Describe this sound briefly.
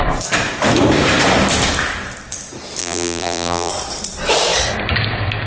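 Scuffling and thuds of people crawling on all fours across a tiled floor, with knocks and clicks of scattered pencils. Voices are mixed in.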